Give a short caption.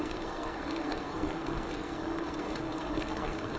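Steady rolling noise of a BMC mountain bike ridden along a paved street: tyre and drivetrain hum.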